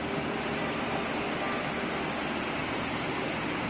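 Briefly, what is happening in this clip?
Diesel engines of two mobile cranes running steadily while they hold a tandem lift, a dense continuous rumble with a faint hum.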